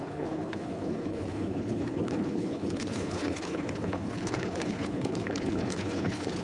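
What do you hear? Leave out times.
Car engine heard from inside the cabin.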